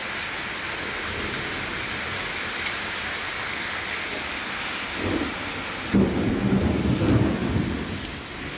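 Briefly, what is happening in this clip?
Heavy rain pouring steadily onto wet ground during a storm.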